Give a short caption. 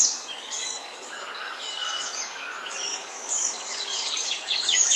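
Birds singing: many overlapping chirps and rapid trills, continuous and at a moderate level.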